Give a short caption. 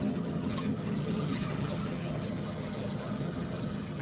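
Street noise heard while riding a bicycle: passing motor traffic runs along throughout, with frequent rattling clicks from the bicycle's front end over the road.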